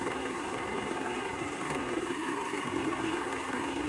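Stand mixer running steadily at speed, its wire whisk beating a runny cake batter in a stainless-steel bowl, with a steady motor hum and whine.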